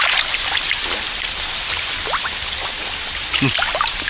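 Hands splashing and stirring in a shallow muddy pool, with trickling water. About three-quarters of the way through comes one sharper, louder splash.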